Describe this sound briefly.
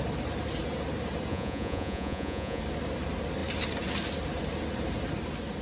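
A steady mechanical hum with a constant noise over it, like a machine running close by.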